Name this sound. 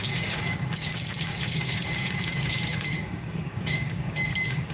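beeping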